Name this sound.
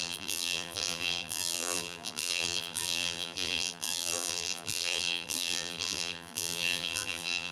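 spoon and pan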